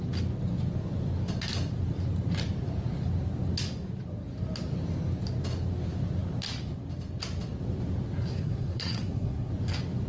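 Small plastic hue-test caps clicking as they are set one by one into a plastic tray, about a dozen irregular clicks roughly a second apart, over a steady low hum.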